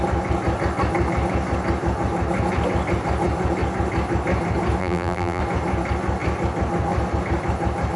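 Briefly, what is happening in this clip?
An engine running steadily at idle, with an even low throb.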